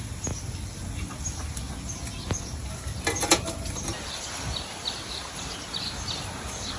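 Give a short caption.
Metal tongs clicking and tapping against a wire grill rack as grilled whole fish are lifted off, in sharp scattered clicks over a low steady background.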